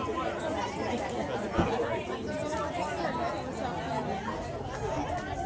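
Spectators' chatter: several voices talking over one another, with one short thump about one and a half seconds in.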